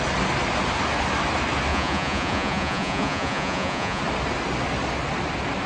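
Several Hornby OO gauge model trains running on the layout at once: the steady whirr and rolling noise of their small motors and metal wheels on the track.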